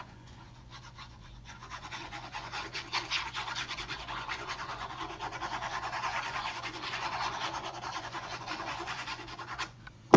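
The plastic nozzle of a liquid glue bottle scraping and rubbing along the edges of a sheet of card as a line of glue is run on, a busy scratchy rustle lasting several seconds. Near the end there is one sharp knock.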